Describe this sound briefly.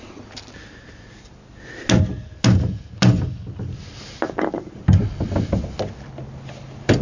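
A large hard-plastic tow sled clattering and scraping on asphalt as it is turned over and shifted.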